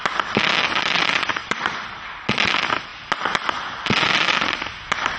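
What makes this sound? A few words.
fireworks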